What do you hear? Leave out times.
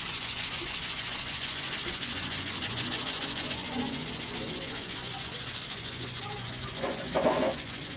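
Steel axe blade clamped in a vise being hand-sanded, with rapid back-and-forth rubbing strokes making a steady hiss.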